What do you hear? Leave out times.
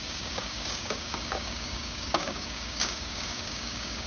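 Plastic garbage bags full of litter rustling and crinkling as they are handled.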